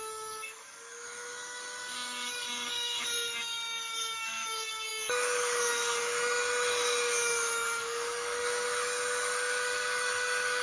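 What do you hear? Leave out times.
Handheld rotary mini-grinder fitted with a thin cut-off wheel, running with a steady high whine while it cuts a strip of knife steel. The cutting adds a hissing grind in two long stretches.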